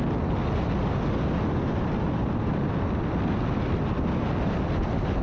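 Steady rush of wind over the microphone of a camera on a paraglider in flight.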